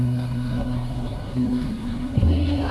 小墾丁度假村, 滿州鄉屏東縣 - Shop by the highway
Bird cry, Traffic sound, Shop by the highway, Karaoke, Dog barking
Pingtung County, Taiwan, 2 April